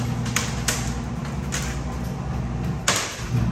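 Motor of a homemade jet ski flipper running steadily with a low hum as it rotates a jet ski hanging in lifting straps, with a few sharp knocks along the way. The motor stops about three and a half seconds in.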